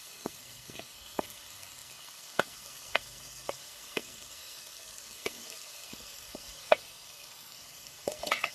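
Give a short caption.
Wooden spoon knocking and scraping on a metal bowl as leafy greens are emptied into an aluminium saucepan: a dozen or so sharp, separate knocks.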